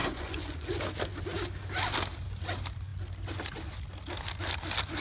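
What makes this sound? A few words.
RC crawler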